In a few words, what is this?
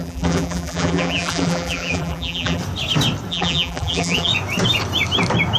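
bird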